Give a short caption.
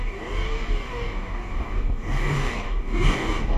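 Dirt bike engines revving up and down, their pitch rising and falling, over a steady low rumble.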